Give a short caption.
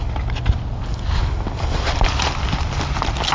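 Footsteps moving through dense creekside scrub, with leaves and brush rustling and a few sharp snaps.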